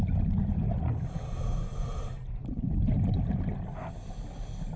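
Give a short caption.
Scuba diver breathing through a regulator underwater.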